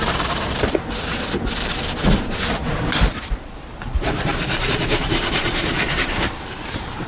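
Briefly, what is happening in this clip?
A paper towel rubbing and wiping over a dyed leather sheath in repeated strokes.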